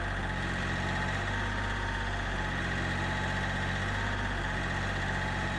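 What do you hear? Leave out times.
John Deere 4300 compact tractor's three-cylinder diesel engine running steadily while the backhoe hydraulics are worked, with a whine that steps up and down in pitch as the boom and bucket move. There are a couple of light knocks.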